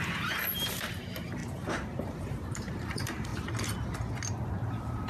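A brass doorknob turned and a door unlatched and opened, giving scattered light clicks and knocks, the sharpest about a second in, over a steady low hum.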